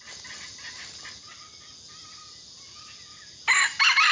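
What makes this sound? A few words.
rooster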